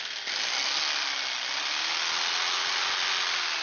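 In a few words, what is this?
jigsaw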